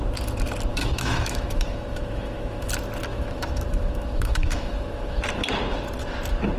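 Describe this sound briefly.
A bunch of keys jangling and clicking against a lock in a quick, irregular string of sharp metallic clicks, over a steady low rumble.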